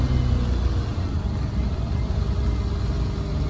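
2005 MAN 15.220 bus, with its six-cylinder diesel engine running steadily while under way, heard from inside the passenger cabin.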